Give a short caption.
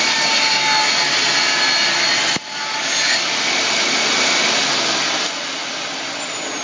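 Table saw ripping a narrow strip off a wooden bar, a loud steady whine of the motor and blade in the cut.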